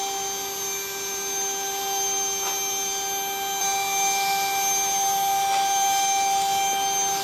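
Stepper motors of a Langmuir Systems CrossFire Pro CNC plasma table whining at a steady pitch as they drive the torch gantry across the table.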